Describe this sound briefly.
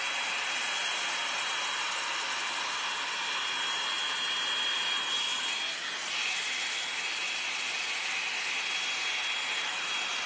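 L'Ange Max Volume hot-air brush (blow dryer with a round bristle brush head) running steadily, blowing hot air, with a thin high whine from its fan motor.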